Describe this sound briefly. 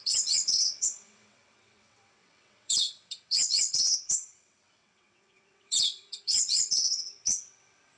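Orange-headed thrush singing.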